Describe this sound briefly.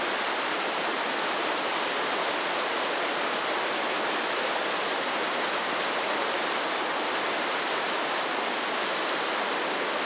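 Steady rushing of falling water, a constant loud wash of noise.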